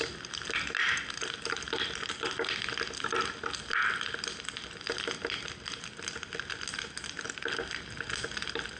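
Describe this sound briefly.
Fizzy liquid in a glass mug, close up: a dense, irregular crackle of tiny bubbles popping at the surface.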